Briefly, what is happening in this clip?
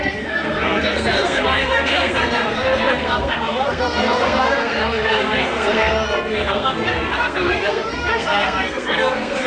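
Many people talking over one another: busy, overlapping chatter with no single voice standing out.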